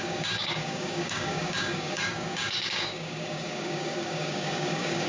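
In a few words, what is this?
hammer on anvil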